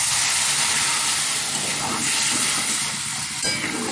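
Water poured into a pan of hot, oil-separated curry masala bursts into a loud hissing sizzle that slowly fades. A single sharp click comes near the end.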